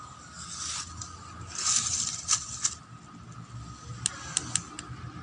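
Thin plastic ice candy bag rustling and crinkling in short bursts as hands handle it over a grafted stem, with a few sharp clicks about four seconds in, over a steady low rumble.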